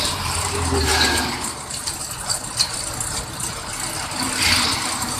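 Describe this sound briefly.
Engine and road noise heard inside a moving vehicle on a highway.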